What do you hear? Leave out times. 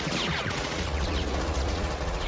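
Automatic gunfire from several guns in a sustained exchange.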